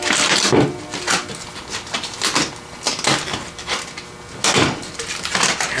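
Sharp crackles and crinkling of 3M Air Cast vinyl wrap film being handled and pressed into place around a plastic ATV fender, coming irregularly about once a second with short quiet gaps.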